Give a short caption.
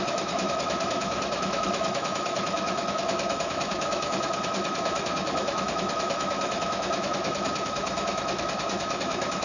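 CNY E960 computerised sewing and embroidery machine stitching a decorative pattern automatically at steady speed: a rapid, even clatter of needle strokes over a steady motor whine.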